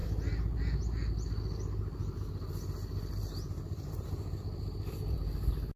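A bird calling in a quick run of short repeated notes, about three a second, that stops after a couple of seconds, over a steady low rumble.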